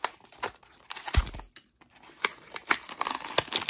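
A small cardboard blind box being opened by hand, its flaps and tab clicking and scraping, with a soft thump about one and a half seconds in. Then the foil bag inside is pulled out and crinkles, the crinkling growing denser toward the end.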